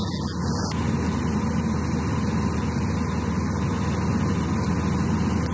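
Light aircraft's piston engine running steadily in cruise, an even low drone heard from inside the cockpit.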